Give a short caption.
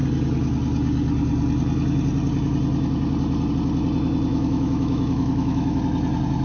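Turbocharged LS V8 engine of an S10 pickup running steadily.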